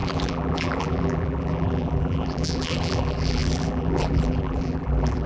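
Biting into and chewing fresh strawberries: a few short, sharp clicks and smacks scattered through the chewing, over a low steady hum.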